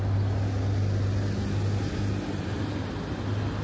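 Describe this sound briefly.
City road traffic: cars passing on the road beside the pavement, a steady rush of tyres and engines with a low hum.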